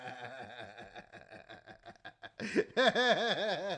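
A man laughing in quick, rhythmic bursts that trail off, then breaking into a louder run of laughter a little under three seconds in.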